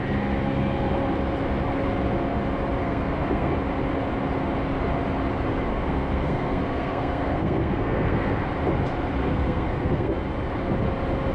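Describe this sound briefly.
Running noise of a commuter electric train heard from inside the passenger car: a steady rumble with a hum that slowly rises in pitch, and a few faint clicks.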